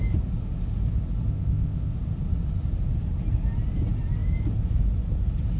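Steady low rumble of a car heard from inside the cabin, with two faint short rising squeaks, one at the start and one about three and a half seconds in.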